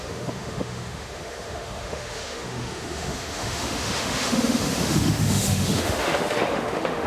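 Small twin-engine propeller plane on landing approach, passing low overhead: the engine and propeller drone builds to its loudest from about four and a half seconds in. Wind buffets the microphone and surf washes underneath.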